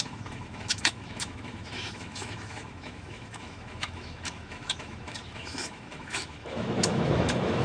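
Close-up eating sounds of a man chewing roast chicken with his fingers: a run of sharp wet clicks and lip smacks. Near the end comes a loud rushing noise lasting about a second and a half.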